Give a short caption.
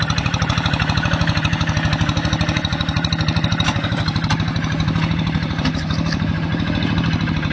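Single-cylinder diesel engine of a two-wheel hand tractor running steadily under load as it drags a moldboard plough through flooded paddy mud, with a fast, even beat of firing pulses.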